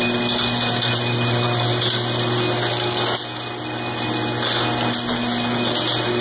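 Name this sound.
garage door opener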